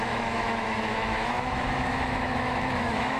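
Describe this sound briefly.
DJI Phantom 2 quadcopter's four motors and 9-inch carbon-fibre propellers running in flight, heard from the camera on the drone itself. Its pitch rises and falls several times as the drone manoeuvres.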